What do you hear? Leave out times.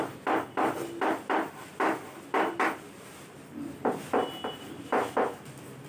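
Chalk writing on a chalkboard: a quick run of short taps and scrapes as capital letters are printed stroke by stroke.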